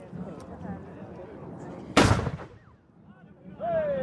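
A single loud black-powder cannon shot about two seconds in, dying away over about half a second, over crowd chatter.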